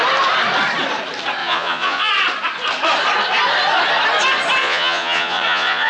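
Studio audience laughing at a joke, a steady wash of many people's laughter.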